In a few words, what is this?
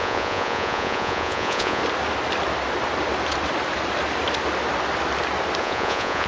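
stream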